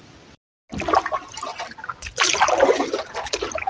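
A short silence, then a canoe paddle working through calm lake water: water trickling and dripping off the blade, with the loudest stroke splash a little past halfway.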